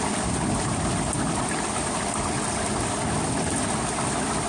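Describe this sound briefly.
Steady rain falling on an asphalt-shingle roof, with water trickling and running off into the gutter. A few sharp single taps stand out, scattered through the rain.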